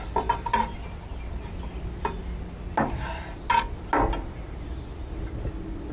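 Chef's knife and carving fork clicking and clinking against a wooden cutting board while carving a rotisserie chicken: a handful of sharp, short strikes, the loudest about four seconds in.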